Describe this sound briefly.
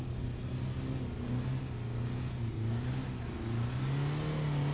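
A 4x4's engine pulling through deep mud ruts.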